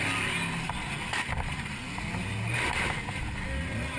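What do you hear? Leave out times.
Demolition derby car's engine heard from inside the car, revving up and falling back over and over as it drives and rams, with several sudden bangs of collisions mixed in.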